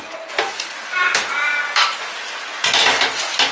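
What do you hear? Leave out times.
A plastic spice shaker tapping and rattling as sesame seeds are shaken over a baking tray of pastries.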